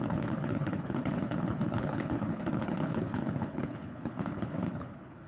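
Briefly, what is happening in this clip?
Fireworks display: a dense, near-continuous barrage of aerial shell bursts, the booms and crackle running together.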